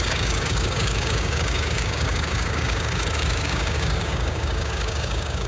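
Diesel locomotive engines running, a steady heavy drone with a deep rumble, easing off slightly near the end.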